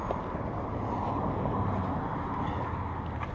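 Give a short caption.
Steady rushing of wind and tyres on a mountain bike rolling downhill, swelling and easing slowly, with a few small clicks and rattles from the bike.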